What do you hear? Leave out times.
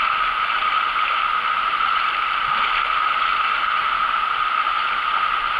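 Steady rush of whitewater rapids on a river running high, at about 1800 cfs.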